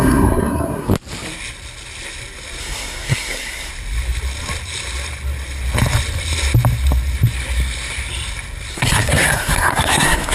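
Wind rushing over the microphone aboard a small sailboat, breaking off sharply about half a second in. Then a low rumble of water washing along the hull with scattered splashes, and rough loud buffeting near the end.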